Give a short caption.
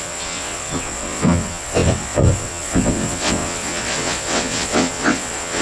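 A steady, high-pitched insect chorus.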